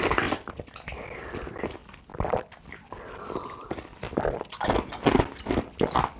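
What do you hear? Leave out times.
Close-up crunching of frozen flavoured ice being bitten and chewed.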